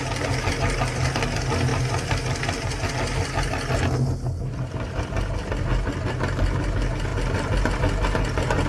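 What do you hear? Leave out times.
Crisp biscuits clatter and crackle as they are handled on a plate.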